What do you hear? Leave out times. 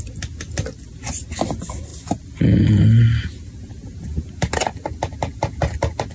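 Light, irregular tapping and clicking as baking soda is shaken out of a cardboard box into a plastic spray bottle and the bottle is handled.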